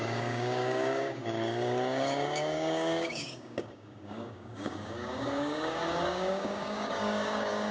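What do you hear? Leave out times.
Small pickup doing burnouts and donuts, its engine held at high revs while the rear tyres squeal and wail against the concrete.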